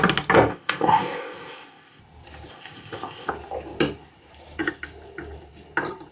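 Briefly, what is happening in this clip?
Intermittent taps, clicks and knocks of small parts being handled on a workbench: rubber bumpers being trimmed and fitted to a painted metal telephone base plate.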